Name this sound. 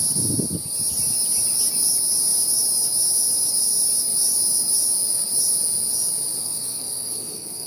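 insects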